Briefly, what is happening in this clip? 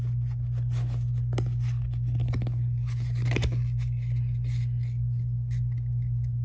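Pokémon trading cards being handled in a small stack, cards slid and moved from the front to the back.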